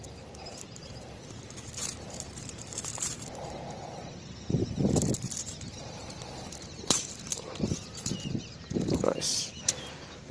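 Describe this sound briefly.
Scattered rustles, bumps and a click from rod, reel and arm being handled close to the microphone, over a faint outdoor background.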